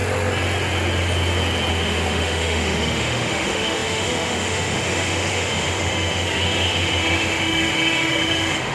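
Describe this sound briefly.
Traffic driving through a flooded street: motor vehicle engines running under a steady wash of noise.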